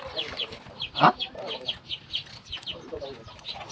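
Chickens clucking, with a quick run of short high calls, about five a second, and one louder call about a second in.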